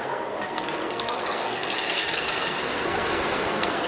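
Indistinct voices of onlookers over water lapping and splashing as belugas swim at the surface, with a few short sharp splashes or clicks about two seconds in.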